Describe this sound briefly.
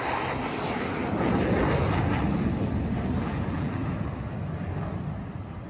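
Four F-16 fighter jets in close formation making a low pass, their engines a loud jet roar.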